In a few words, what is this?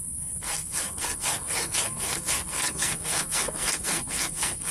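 handsaw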